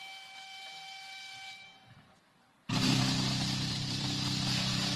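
A steady high whistling tone from the stage sound system for the first couple of seconds, then a short hush. About three seconds in, a loud, heavily distorted electric guitar chord is struck and held ringing.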